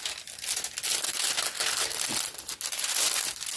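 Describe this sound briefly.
A plastic-covered diamond painting canvas being handled and unfolded, crinkling and rustling irregularly.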